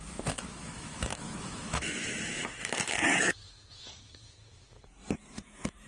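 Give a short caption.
Kinetic sand being cut and crushed with a knife.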